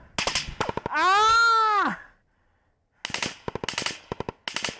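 Close small-arms fire in quick irregular bursts, a man's long loud shout about a second in, a short lull, then another run of rapid shots.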